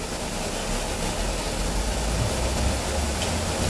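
Room tone with no speech: a steady hiss with a low rumble that swells a little in the middle.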